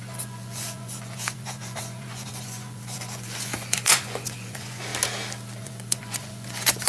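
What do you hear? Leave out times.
Pen scratching faintly on paper during drawing, over a steady low hum.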